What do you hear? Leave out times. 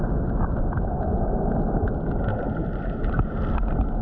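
Muffled underwater sound picked up by a submerged camera.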